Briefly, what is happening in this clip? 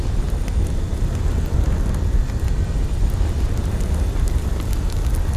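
Steady low rumble of wind buffeting the microphone, with a few faint scattered clicks.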